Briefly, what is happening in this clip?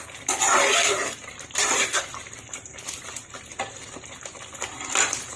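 A cooking spoon knocking and scraping against a metal kadhai while stirring paneer into thick masala gravy: irregular clinks and knocks with a few longer scrapes.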